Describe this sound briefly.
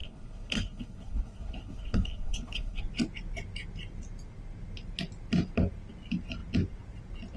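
Irregular small clicks and taps of a precision screwdriver and tweezers against an opened Samsung Galaxy A40's plastic midframe as its small screws are taken out and set down on a silicone mat.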